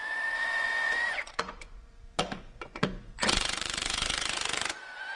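Milwaukee M18 FUEL 2869-20 cordless 1-inch impact wrench taking semi-truck lug nuts off. It goes twice: rapid hammering breaks a nut loose, then the tool spins free with a slightly rising whine as the nut runs off, and stops. A few sharp knocks come between the two runs.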